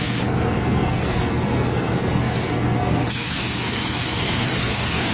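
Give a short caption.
Compressed-air spray gun with a siphon-feed cup, spraying finish: a loud, steady hiss of atomising air.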